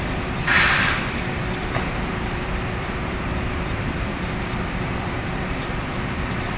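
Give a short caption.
Running inclined belt conveyor for cement sacks: a steady machinery drone with a constant hum.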